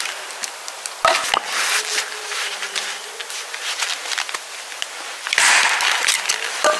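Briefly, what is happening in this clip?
Hatchet chopping and splitting wood: irregular sharp strikes of the blade into the wood, some in quick clusters, with the wood cracking.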